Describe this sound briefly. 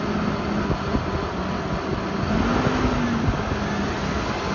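Toyota 5VZ-FE 3.4-litre V6 running rough after a head gasket replacement.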